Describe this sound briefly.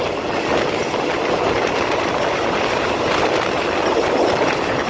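Diesel railcar running along the track: a steady rumble of engine, wheels and rushing air.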